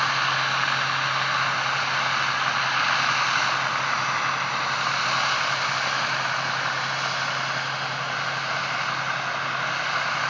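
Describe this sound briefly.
John Deere 6R-series tractor working a PTO-driven slurry spreader that throws slurry out as it goes.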